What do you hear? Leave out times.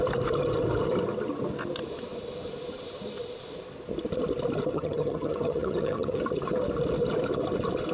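Scuba diver breathing through a regulator underwater.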